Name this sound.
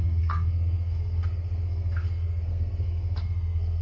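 cutlery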